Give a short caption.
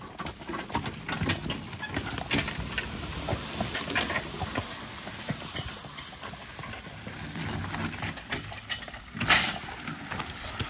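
A pair of draft horses walking as a team, hooves clopping irregularly.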